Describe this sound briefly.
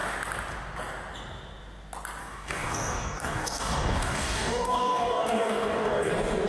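Table tennis ball being hit back and forth in a rally: sharp, irregular clicks of the ball on rubber-faced paddles and on the table, some with a brief high ping, in a large hall with a wooden floor.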